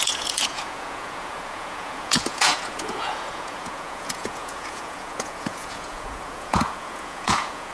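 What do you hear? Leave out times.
Small wooden-handled axe splitting firewood into kindling on a log.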